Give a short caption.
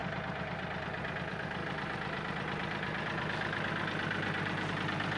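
Kioti CK3510SE subcompact tractor's three-cylinder diesel engine running steadily at a low, even speed.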